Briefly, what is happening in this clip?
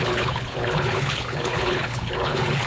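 Colormaq 15 kg top-load washing machine agitating a load of jeans: water and heavy denim slosh in a regular rhythm as the agitator swings back and forth, over a steady motor hum.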